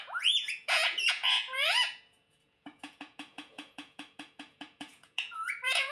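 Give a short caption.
Indian ringneck parakeet calling: several loud calls that swoop up and down in pitch.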